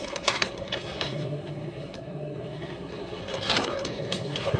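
Dry reed stems rustling and crackling faintly as a fishing pole is pushed among them in shallow pond water. There is a slightly louder burst of rustling about three and a half seconds in and a sharp tick near the end, over a faint steady low hum.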